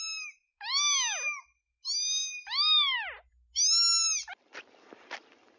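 Kitten mewing: about five short, high-pitched mews, each rising and falling in pitch, then a few faint clicks near the end.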